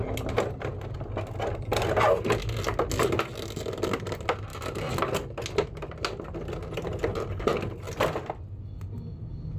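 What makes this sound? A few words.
plastic packaging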